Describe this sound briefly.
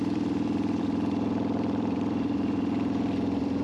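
Harley-Davidson V-Rod's 1131 cc water-cooled V-twin running steadily while the motorcycle cruises.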